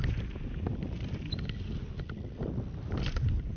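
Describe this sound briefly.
Mountain bike ridden fast down a dirt trail: tyres running over dirt and roots, with frequent rattles and knocks from the chain and frame over bumps, over a steady rumble of wind on the microphone.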